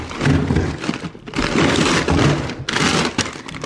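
Plastic bags of frozen food crinkling and rustling as they are shifted and picked up by hand in a chest freezer, in several irregular bursts.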